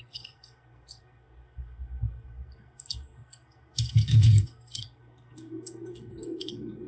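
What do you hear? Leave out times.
Hard plastic clicks and clatter from a transforming robot toy figure and its rifle accessory being handled and fitted together. Short, sharp clicks are scattered throughout.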